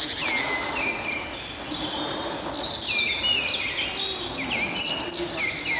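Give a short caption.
Small woodland songbirds calling around a feeding spot: many short, high chirps overlapping one another throughout, several of them sweeping down in pitch.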